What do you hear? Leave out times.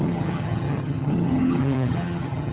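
Barton TZ 125 motorcycle's 125 cc air-cooled single-cylinder engine running just after starting.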